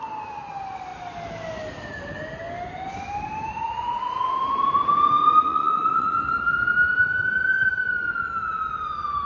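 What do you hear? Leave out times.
Emergency vehicle siren on a city street.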